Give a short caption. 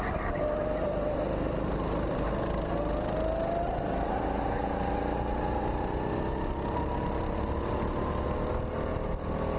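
Racing kart engine heard onboard at full race pace. Its pitch rises along the straights and drops into the corners, over a steady low rumble of wind on the microphone. Other karts' engines run close by.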